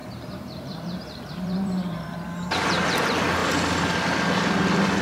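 A small songbird trilling, a quick run of about five falling chirps a second. About two and a half seconds in, the sound switches abruptly to louder open-air ambience with more bird chirps over a low steady hum.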